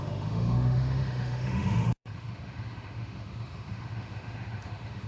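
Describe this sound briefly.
Heavy diesel engine of earthmoving machinery, running at low revs.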